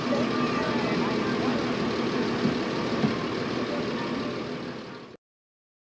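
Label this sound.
bus engine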